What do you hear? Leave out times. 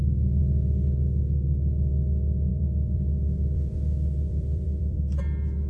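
Large gong ringing on after a soft-mallet stroke: a deep hum with a shimmer of overtones, slowly fading.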